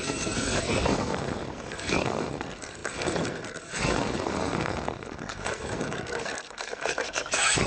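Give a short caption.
Onboard camera of an electric RC plane taxiing over rough dirt.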